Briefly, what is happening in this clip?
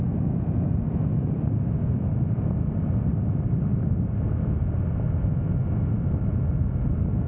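Suzuki GSX-8S parallel-twin engine accelerating hard.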